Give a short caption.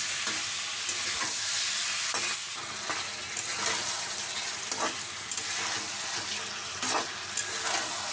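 Potato wedges sizzling as they fry in hot oil and masala paste in a kadhai. A metal spatula stirs them, scraping and clicking against the pan at irregular moments over a steady frying hiss.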